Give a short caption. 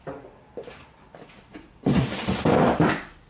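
Handling noise: a few light clicks and taps.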